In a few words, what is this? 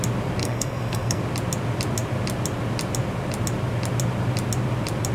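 ticking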